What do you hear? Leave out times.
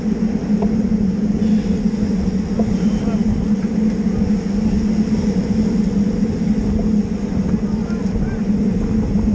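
Steady wind rushing over a bicycle-mounted action camera's microphone, with a continuous low tyre-on-asphalt hum, as the bike rolls along in a pack of racing road bicycles.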